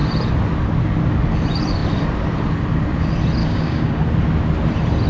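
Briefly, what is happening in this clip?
Wind buffeting the microphone.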